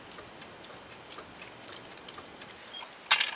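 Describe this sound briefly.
Scattered clicks and light knocks of 3D-printed plastic parts and a metal rod being handled and fitted together.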